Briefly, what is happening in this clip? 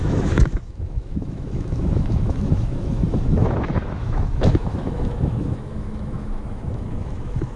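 Wind buffeting the microphone of a camera worn by a cyclist riding a bicycle on pavement, with tyre rumble underneath.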